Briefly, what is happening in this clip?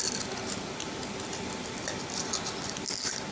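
Small scissors cutting paper in short, irregular snips, with light paper rustle, as a detailed shape is cut out along traced lines. A few snips stand out louder than the rest.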